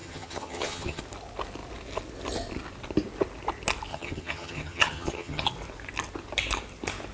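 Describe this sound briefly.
Several people biting into and chewing sugar-coated fried twisted doughnuts (kkwabaegi), with frequent irregular small crunches and clicks.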